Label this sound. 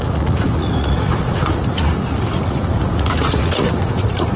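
wrench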